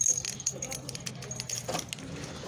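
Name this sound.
keys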